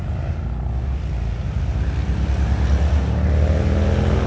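Intense traffic noise from a busy main road: a steady rush of tyres and engines with a heavy low rumble, growing louder over the last couple of seconds as vehicles pass close by.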